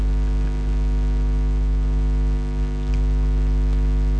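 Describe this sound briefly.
Steady electrical mains hum picked up on the recording: a constant low buzz with a stack of overtones that does not change.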